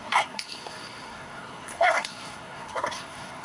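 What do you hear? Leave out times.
Wordless, high-pitched vocal sounds from young boys, squeals and whines that waver up and down in pitch, in several short runs with pauses between, and a few light clicks or taps.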